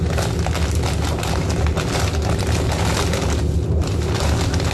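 Plastic bag crinkling and rustling as spoonfuls of seasoning are added to it, a dense crackle that pauses briefly a little before the end.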